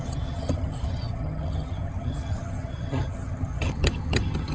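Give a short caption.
Light clinks and taps of a plastic cup and a glass bottle against a small stainless steel camping cup.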